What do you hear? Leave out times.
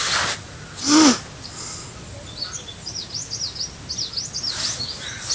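Small birds singing.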